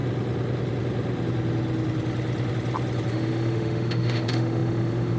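An engine idling steadily, with a few short clicks about four seconds in.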